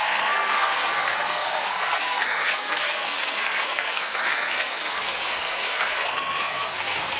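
Live audience applauding steadily, with a few voices rising above the clapping.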